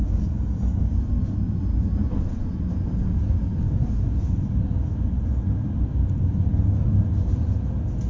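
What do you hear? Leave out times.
Tram running along its rails, heard from inside the passenger car: a steady low rumble.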